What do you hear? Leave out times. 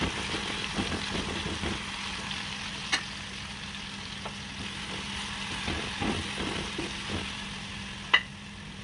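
Chopped garlic sizzling in hot oil in an aluminium pot, with scattered sharp pops and clicks.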